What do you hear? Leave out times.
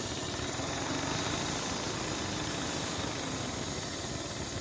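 Diesel-engined walk-behind concrete saw running steadily under load as its water-cooled blade cuts into a concrete slab.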